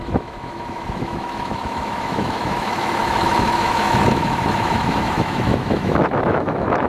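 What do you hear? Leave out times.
International 7600 plow truck's diesel engine idling steadily, with a constant whine over the hum.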